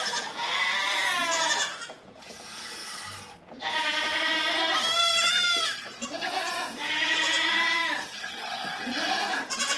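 Nigerian Dwarf goats bleating: about four long, wavering calls one after another.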